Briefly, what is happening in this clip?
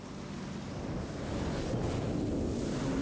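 Wind rushing over the microphone and water spraying off the hull of a Taiga Orca Carbon electric jet ski as it speeds up and carves a hard turn.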